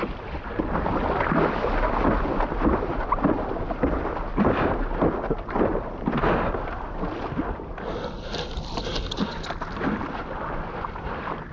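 Wind rumbling on an action camera's microphone, with irregular splashes of water from paddle strokes and the stand-up paddle foil board; the splashes are busiest in the first half and thin out later.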